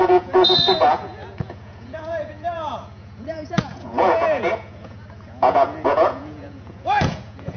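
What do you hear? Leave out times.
Men's voices shouting and calling around a sand volleyball court, with a few sharp ball strikes.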